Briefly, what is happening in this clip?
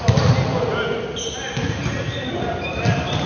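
Volleyballs being hit and set, with sharp slaps and thuds from hands and the hall floor, echoing in a large gym. Players' voices call out between the hits.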